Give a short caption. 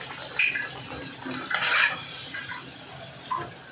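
Battered cauliflower pieces deep-frying in hot oil in a kadai, a steady sizzle, with scattered clinks and taps of a steel slotted spoon against the pan as the fried pieces are scooped out.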